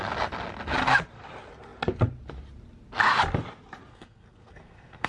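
Cardboard shipping box being torn open: a ripping, scraping tear about a second and a half long at the start, a shorter louder rip about halfway through, and a few light knocks of the cardboard between and near the end.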